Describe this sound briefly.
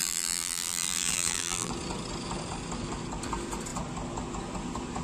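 A Chinese-made boat engine running steadily at idle with a strong hiss over it, running smoothly.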